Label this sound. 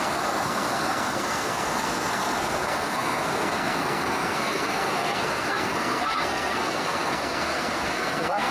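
stream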